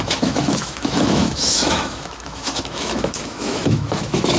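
Black plastic seed tray pushed onto a wooden shelf: irregular knocks and clatters, with plastic scraping on wood for about a second near the start.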